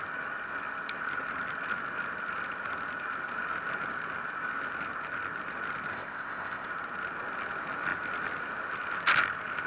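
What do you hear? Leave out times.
Wind and tyre noise of a road bicycle coasting downhill at speed, picked up by an action camera's microphone, with a steady high whir and scattered small rattles from the road surface.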